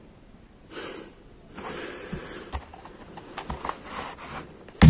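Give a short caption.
A bare fist punching a small alarm clock on a carpeted floor.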